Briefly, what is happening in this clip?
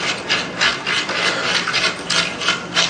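Rapid, irregular clicking and rubbing of metal table hardware being worked into place and turned during assembly.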